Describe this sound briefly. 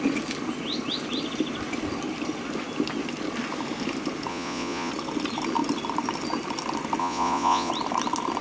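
Samovar at a rolling boil, with hot water running from its tap into a cup.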